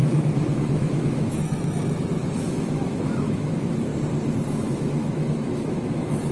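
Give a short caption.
An Indonesian Railways diesel-electric locomotive and a long train of stainless-steel passenger coaches passing through a station at speed without stopping, with a loud, steady rumble of wheels on the rails that fades slowly.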